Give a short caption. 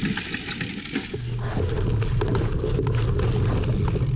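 Lapierre Zesty mountain bike ridden along a dirt trail: tyres rolling and the bike rattling and clicking over bumps, under a low rumble of wind and tyre noise on the camera microphone.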